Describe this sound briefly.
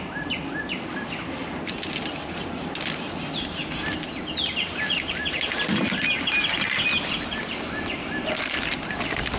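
Small birds chirping and trilling, with repeated short notes and quick falling calls, over the crackle of bacon frying on a griddle. Scattered clicks and knocks come from cooking utensils.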